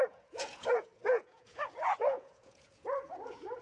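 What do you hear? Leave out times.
Small black-and-tan dog barking again and again in short, yelping barks, in quick runs of two or three, while it is pulled away on its leash from a fence it was lunging at. This is the dog's problem barking, before any training.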